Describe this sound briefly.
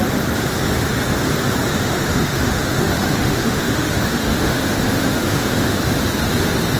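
Waterfall and the rocky stream below it rushing: a loud, steady wash of falling and flowing water.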